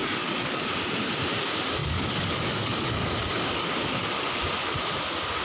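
Small waves breaking and washing up on a sandy beach: a steady, even rushing hiss.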